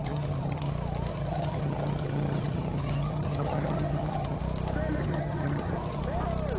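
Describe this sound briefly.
Racing horses trotting on asphalt, their hooves clip-clopping steadily as they pull light two-wheeled racing carts, over a constant low engine hum from the vehicle running ahead of them. Voices shout throughout.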